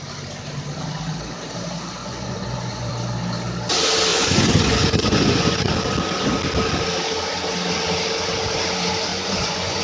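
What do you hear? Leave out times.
Boat motor running steadily over water.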